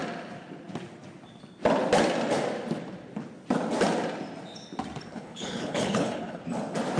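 Racquetball rally: the ball cracks off racquets and the walls of an enclosed court, a sharp hit every second or two, each echoing off the walls.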